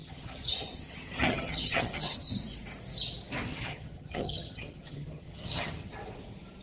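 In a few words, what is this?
bird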